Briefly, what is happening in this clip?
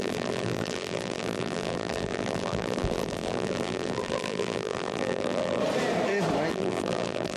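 Indistinct chatter of many voices echoing in a large sports hall, with a few sharp thuds scattered through it.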